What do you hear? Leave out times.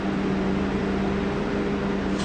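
Cabin noise inside a Scania K310UD double-decker bus: the steady drone of its Scania DC9 five-cylinder diesel and air-conditioning.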